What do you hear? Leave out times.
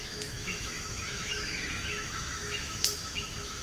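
Forest ambience of insects and birds: a steady high-pitched insect drone under scattered bird chirps.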